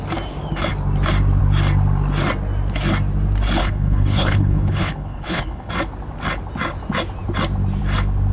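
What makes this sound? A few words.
knife scraping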